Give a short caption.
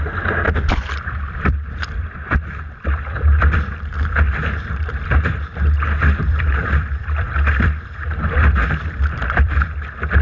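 Laser dinghy under sail, with water rushing and slapping against the hull in many small splashes over a steady wind rumble on the microphone.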